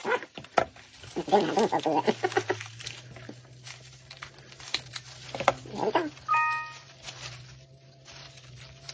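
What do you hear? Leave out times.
Paper strips rustling and crinkling as a paper chain is handled, with sharp clicks from a hand stapler joining the loops.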